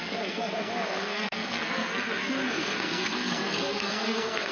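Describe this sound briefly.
Several small two-stroke dirt bikes racing, their engines revving up and down as they power out of turns and shift, overlapping with one another the whole time.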